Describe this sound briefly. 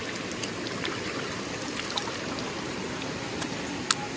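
Shallow stream running over rocks, a steady rush of water.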